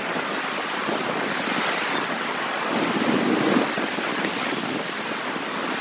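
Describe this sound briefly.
Ocean surf washing and breaking on a sandy beach.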